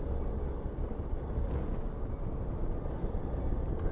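Motorcycle engine running steadily while riding along a road, with wind noise on the microphone.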